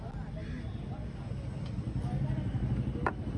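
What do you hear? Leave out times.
Steady low rumble of road traffic, with background voices and a few short sharp clicks.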